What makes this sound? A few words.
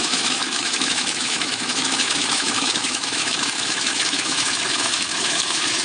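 pouring water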